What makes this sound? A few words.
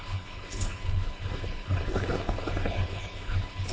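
computer mouse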